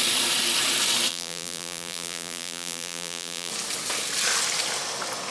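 Kitchen hiss at the stove, steady and high, cutting off abruptly about a second in. Fainter hiss and small clicks of pots and utensils follow, with a brief swell of hiss about four seconds in.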